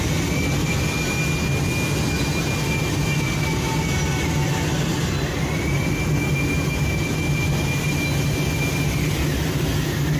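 Paint spray booth's ventilation fans running: a steady rush of air with a high whine that sags in pitch and recovers twice.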